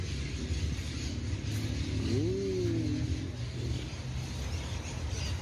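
A motor vehicle's engine running with a steady low rumble, under the general noise of an outdoor crowd.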